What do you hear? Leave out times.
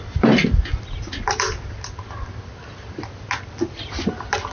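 Hands shaping soft balls of dough, with squishing and patting, among scattered light taps and knocks as the balls are set into a metal bowl on a wooden table.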